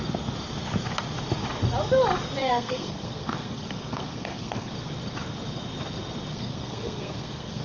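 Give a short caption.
Horse cantering on a sand arena: faint, soft hoofbeats coming at irregular intervals.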